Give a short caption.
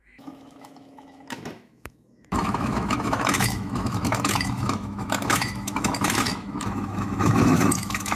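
Refrigerator door ice dispenser dropping cubed ice into a glass.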